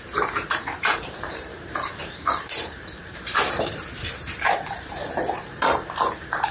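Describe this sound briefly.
Dog and cat moving about on a tile floor: scattered light clicks and taps.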